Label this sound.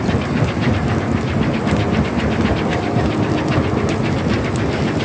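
hand fan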